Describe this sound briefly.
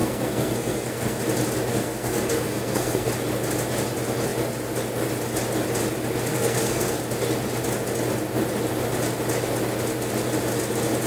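A steady low hum that does not change in level or pitch.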